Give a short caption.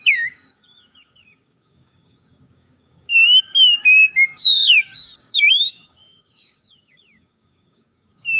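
Oriental magpie-robin singing.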